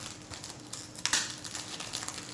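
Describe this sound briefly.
Clear plastic shrink-wrap being torn and peeled off a Blu-ray case by hand, crinkling continuously with frequent sharp crackles.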